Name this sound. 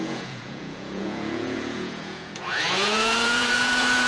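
vacuum cleaner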